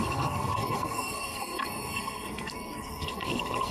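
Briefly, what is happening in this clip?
Underwater ambience picked up by the diver's camera.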